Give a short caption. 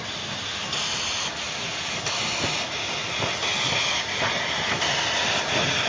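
Double-headed narrow-gauge steam train passing close by, including Queensland Rail AC16 class 2-8-2 locomotive 221A.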